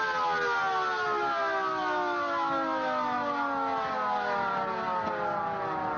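Warning siren winding down, one tone with its overtones sliding slowly and steadily lower in pitch: the warning sounded before a tower-block demolition blast.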